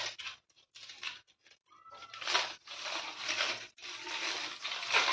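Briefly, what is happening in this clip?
Aluminium foil crinkling and rustling as it is peeled open and unrolled from a chilled sweet log.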